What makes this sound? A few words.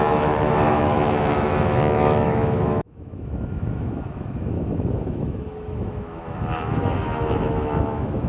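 propeller plane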